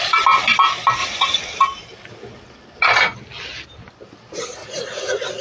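Tomato chutney sizzling in hot oil in a wok just after being poured in, the sizzle fading over about two seconds, with a run of sharp taps as the bowl is knocked against the pan. Then a spatula stirring and scraping the chutney around the wok in a quick, even rhythm.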